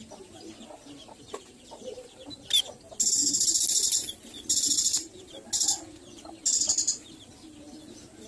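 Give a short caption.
Society finches making high, buzzy, scratchy calls in short separate bursts.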